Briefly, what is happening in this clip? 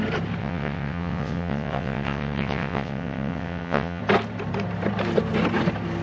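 Neuson 2702 mini excavator's diesel engine running steadily while the bucket digs into turf, with a few sharp cracks and knocks as the bucket tears into the sod and soil.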